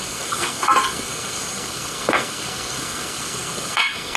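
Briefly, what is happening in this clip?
Scattered metallic clinks and clanks of a wrench and loose metal parts as an old five-horsepower diesel engine is taken apart.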